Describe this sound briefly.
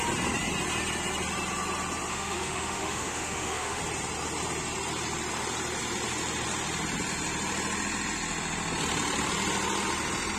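Sonalika 50 RX Sikandar tractor's diesel engine running steadily under load while working a Shaktiman rotavator through wet paddy mud.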